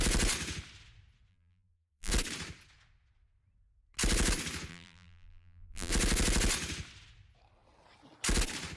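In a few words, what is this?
sound effect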